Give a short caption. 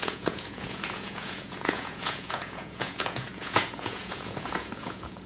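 Packaging being opened by hand.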